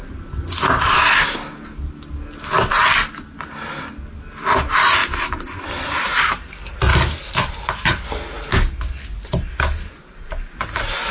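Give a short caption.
Kitchen knife slicing raw pork chops on a wooden cutting board: irregular strokes of the blade through meat and fat, with occasional sharper knocks of the knife on the board.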